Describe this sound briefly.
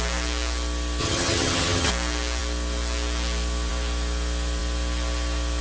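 Steady electrical mains hum on the audio line.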